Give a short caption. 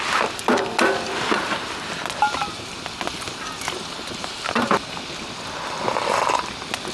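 Wood fire crackling with scattered sharp pops and snaps from a wood stove and an open fire pit. There are a few short metallic clinks of a kettle and a steel cup as hot water is poured.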